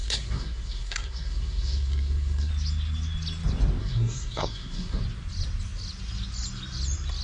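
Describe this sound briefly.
Small hand hoes digging potatoes out of garden soil: scraping, with a few sharp clicks where a blade strikes. Birds chirp throughout, over a steady low drone.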